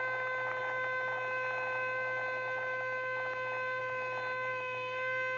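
Shofar sounding one long, steady held note.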